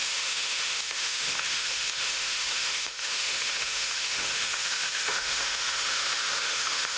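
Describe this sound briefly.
Raw oxtail pieces sizzling and frying as they go into hot oil in a large pot, with scattered clicks and knocks as pieces land.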